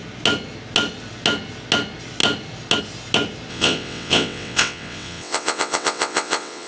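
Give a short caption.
Hammer blows on a wooden dowel set against a sprocket on a Yamaha Raptor 700R engine, each with a short metallic ring.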